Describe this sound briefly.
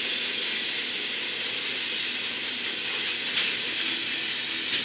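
Double-stack container train's well cars rolling past: a steady hiss of steel wheels on the rails.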